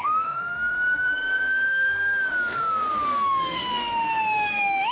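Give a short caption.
Emergency vehicle siren on a slow wail.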